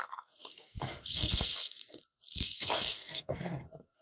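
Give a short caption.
Unboxing handling noise. First come a few sharp clicks and rattles from a small clear plastic tool case.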